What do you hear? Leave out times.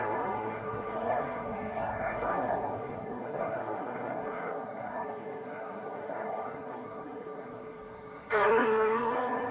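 The large tower bell of Halliburton Tower tolling slowly.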